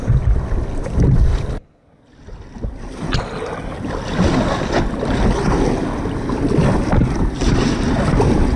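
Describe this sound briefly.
Wind buffeting the microphone and rough sea chop splashing against a kayak's bow as it is paddled.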